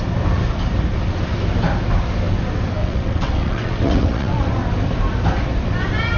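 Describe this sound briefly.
Steady low hum of the shop's background machinery, with a few light knocks as a chef's knife cuts through a muskmelon on a wooden cutting board.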